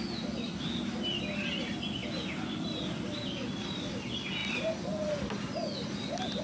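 Several birds calling together: quick high chirps, and a lower series of short arched, cooing notes that grow busier about halfway through, over a steady low background rumble.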